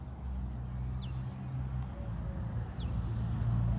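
Small birds chirping, short high chirps, some falling in pitch, repeating every half second or so, over a steady low hum.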